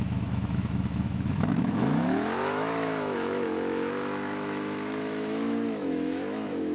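Formula offroad buggy's engine at full throttle as it launches on paddle tyres in loose sand. About one and a half seconds in, the revs climb steeply, then stay high and waver, with a brief dip near the end as the wheels spin and throw sand.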